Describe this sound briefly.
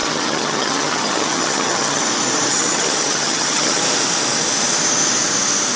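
CNC lathe turning a large metal roll, its tool cutting into the surface.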